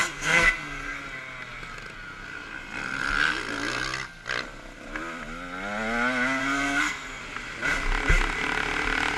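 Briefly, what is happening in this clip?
Motocross bike engine revving up and dropping back again and again as the rider accelerates, shifts and rolls off around a dirt track, heard up close from on the bike.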